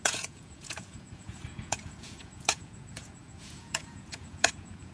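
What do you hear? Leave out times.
A metal spoon clinking against a metal bowl as it stirs chili-seasoned pork pieces: about a dozen sharp clinks at irregular intervals.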